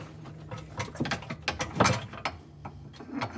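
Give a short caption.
Metal clinks and knocks of a bolt and a steel leaf spring shackle being handled and fitted under a golf cart's rear axle.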